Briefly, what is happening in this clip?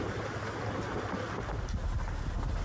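Truck driving through a shallow creek crossing: engine running under a dense wash of water and tyre noise.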